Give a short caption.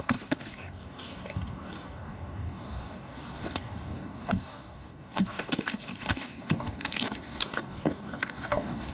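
Batoning pine into kindling: a wooden baton knocking on the spine of a large fixed-blade knife at irregular intervals, with the crack and tearing of the pine as splits come away.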